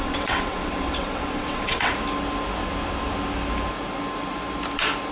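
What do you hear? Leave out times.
Keys of a computer keyboard pressed one at a time with a single finger.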